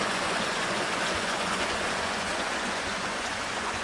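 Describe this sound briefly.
Small mountain stream running over a bedrock slab, a steady rushing hiss of water.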